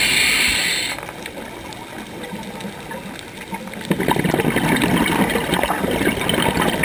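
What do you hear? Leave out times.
Scuba diver breathing through a regulator underwater.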